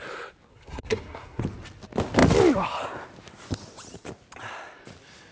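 A boulderer's attempt on a climbing wall that fails: a sharp exhale, a few dull thuds of hands and feet striking the holds, then the loudest moment about two seconds in, an impact with a strained groan that falls in pitch.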